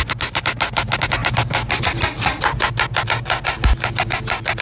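Chef's knife rapidly slicing zucchini and then a shallot on a cutting board, the blade tapping the board about six or seven times a second, with one heavier thump about four seconds in.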